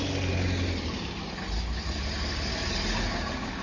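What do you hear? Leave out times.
A heritage single-deck bus's diesel engine pulls away and accelerates, with a deep rumble throughout. Its note rises and drops several times as it works through the gears.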